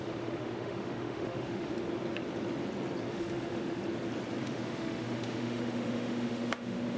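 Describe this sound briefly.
Steady hum of commercial kitchen equipment such as a ventilation fan, with a low constant drone. A few sharp clinks of metal tongs and a skillet break through it.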